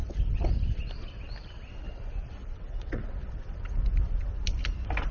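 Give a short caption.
Wind rumbling on the microphone of a shoulder-mounted camera as a bicycle rolls along.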